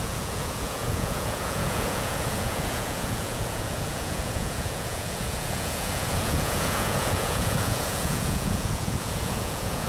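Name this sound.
ocean waves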